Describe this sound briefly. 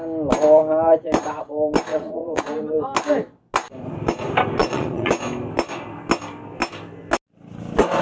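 Hammer blows on red-hot steel laid on a round steel post anvil, forging a blade.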